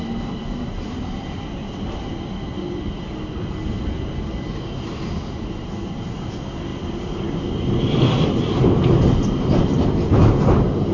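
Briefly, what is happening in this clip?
Stockholm metro train heard from inside the carriage: its electric motors whine as it picks up speed.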